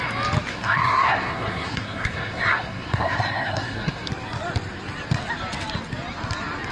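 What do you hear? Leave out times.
Indistinct voices of players and people around them at a beach volleyball game, with short sharp smacks from time to time, typical of hands hitting the volleyball, over steady outdoor background noise.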